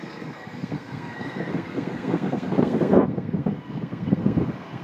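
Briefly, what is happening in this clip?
Large diesel tractors running steadily while seeding, with wind buffeting the microphone and a thin steady whine over the engine noise.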